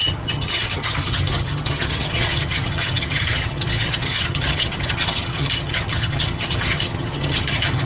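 Light, irregular clicking and tapping of small metal hardware being fitted by hand to a chrome-plated VW Beetle roof rack during assembly.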